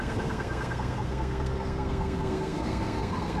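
Tram running, a steady rumble and hum, with a rapid high beeping that fades out about a second in.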